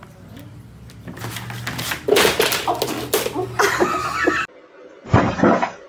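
A clatter of objects knocked off a table and hitting the floor: a rapid run of sharp knocks and bangs lasting about a second and a half. Near the end, one short loud thump.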